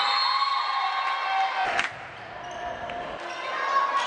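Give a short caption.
Volleyball rally in an echoing sports hall: sharp smacks of the ball being hit, against a steady background of players and spectators calling out.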